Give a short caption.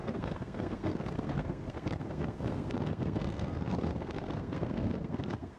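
Riding noise from a moving motorbike: the bike's engine and road noise mixed with wind buffeting the microphone, unsteady and gusty in level.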